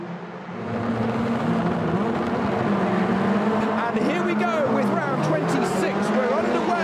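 A grid of touring-car engines revving together at a standing race start. Many engines rise and fall in pitch at once, becoming louder about half a second in and cutting off just before the end.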